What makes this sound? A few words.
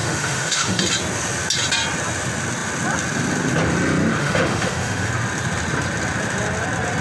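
wok frying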